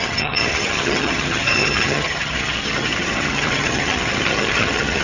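Steady rushing noise like running water, with faint voices underneath. Two short high beeps come about a second and one and a half seconds in.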